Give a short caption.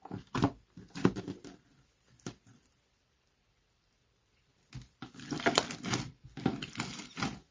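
Glitter slime being squeezed, folded and stretched by hand, giving sticky crackling and popping sounds in irregular bursts.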